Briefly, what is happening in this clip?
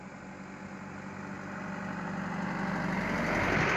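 Isuzu box truck's engine approaching and driving past close by.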